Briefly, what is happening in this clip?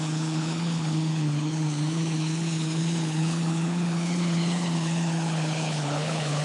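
Super Farm class pulling tractor's turbocharged diesel engine running hard under load while pulling the sled.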